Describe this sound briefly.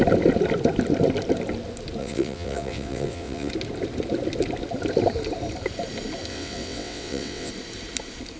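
Underwater water noise picked up through an underwater camera.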